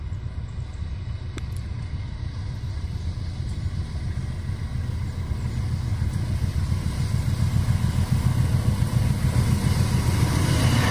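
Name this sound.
train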